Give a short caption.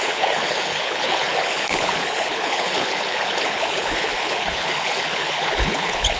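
River current rushing steadily over shallow rocks.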